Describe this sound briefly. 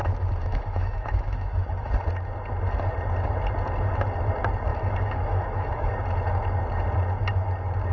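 Riding noise of a bicycle picked up by a handlebar-mounted GoPro: a steady low wind-and-road rumble with tyre hiss on pavement and scattered small clicks and rattles from the bike and mount.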